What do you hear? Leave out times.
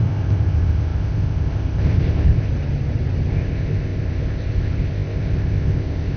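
Steady low drone of the passenger boat's engine heard on deck, with a haze of rushing water and wind.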